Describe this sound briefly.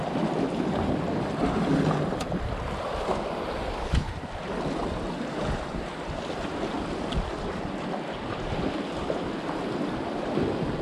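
Wind buffeting the microphone over sea water, with a steady rumbling wash and a few faint clicks.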